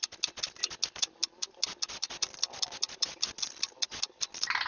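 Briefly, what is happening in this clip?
Aerosol spray can of clear coat: rapid, regular clacking of the mixing ball as the can is shaken, broken by hissing bursts of spray.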